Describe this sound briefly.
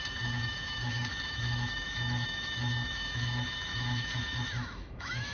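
Gawk Gawk 3000 electric masturbator cup running.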